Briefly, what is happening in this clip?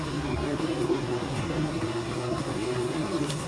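Cabin of an AM class electric multiple unit train pulling into a station and coming to a stop: low rumble with a steady electric hum.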